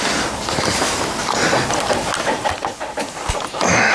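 An Australian Shepherd-mix puppy and a red Queensland heeler moving and sniffing at each other close up, with soft rustling and a few sharp clicks in the middle as the puppy shifts on a metal mesh chair seat.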